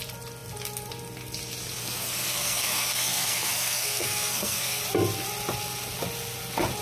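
Yogurt and gram-flour batter poured slowly into hot oil and fried pakoras in a steel kadhai, sizzling, the hiss swelling about one and a half seconds in and then easing. A metal spoon knocks sharply against the pan twice near the end as the mixture is stirred.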